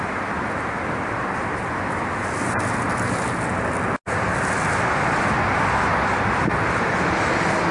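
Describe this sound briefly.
Steady city traffic noise: cars running along a busy road.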